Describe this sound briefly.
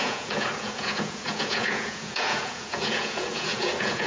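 A flash hider being screwed by hand onto an AK's threaded muzzle.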